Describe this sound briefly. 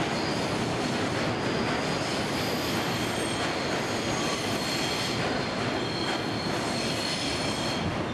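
R62 subway train pulling into the station and braking: a loud, steady rumble of steel wheels on rail, with high wheel squeals coming and going throughout.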